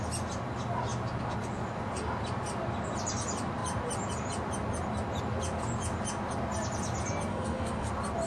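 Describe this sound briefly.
Woodpecker nestling begging for food at the nest hole: a rapid, unbroken run of short, high squeaky calls.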